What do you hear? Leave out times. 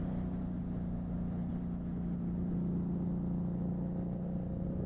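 Motorcycle engine running at a steady cruise, one even pitch throughout, with road and wind noise.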